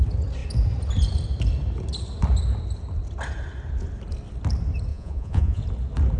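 Basketball bouncing on a hardwood gym floor during play, a string of sharp thuds, with sneakers squeaking and feet running, echoing in the large hall.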